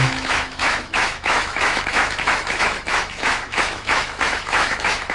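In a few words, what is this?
audience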